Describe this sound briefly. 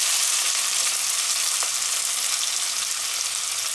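Chopped soup vegetables, onion, garlic and tomato paste sizzling steadily in hot clarified butter in a cocotte, being roasted, while a wooden spatula stirs them with small scraping clicks against the pot.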